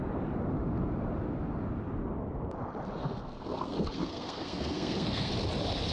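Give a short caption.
Sea water sloshing and splashing against a GoPro held at the waterline as a bodyboarder paddles through the surf, with wind buffeting the microphone.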